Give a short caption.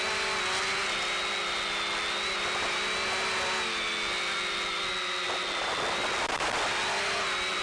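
SK450 quadcopter's electric motors and propellers whining in flight, several pitches wavering up and down together as the throttle changes, over a steady hiss, carried on the recorded FPV downlink.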